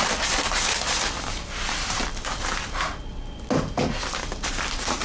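Scissors cutting across the top of a yellow padded bubble mailer, with the envelope's paper and bubble lining crinkling as it is cut, then a single sharp knock about three seconds in and more rustling as the opened mailer is handled.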